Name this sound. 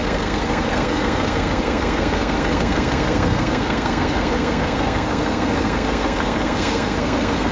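diesel engine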